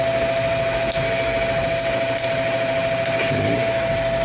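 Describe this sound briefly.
Steady hum and hiss of running equipment with a constant high whine.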